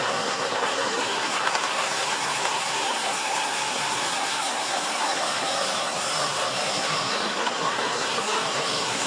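Log-processing machinery running with a steady, even mechanical noise.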